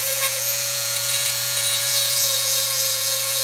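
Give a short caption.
Dremel rotary tool running with a steady high-pitched whine as its grinding stone grinds the cutter teeth of a chainsaw chain, with a continuous gritty hiss of stone on steel.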